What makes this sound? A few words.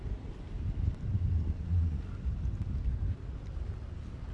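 wind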